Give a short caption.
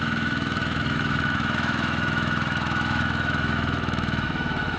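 Single-cylinder diesel engine of a two-wheel walking tractor running steadily under load as it drags a loaded trailer through deep mud, with a fast regular pulse and a few brief dips in level.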